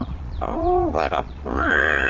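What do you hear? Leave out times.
Yellow-naped Amazon parrot vocalizing: a quick run of clicks.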